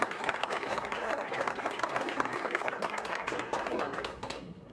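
Audience applauding: a room of people clapping steadily, dying away about four and a half seconds in.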